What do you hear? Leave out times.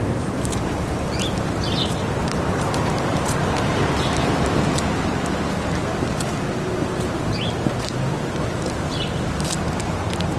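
Outdoor street ambience: steady low traffic noise with small birds chirping now and then.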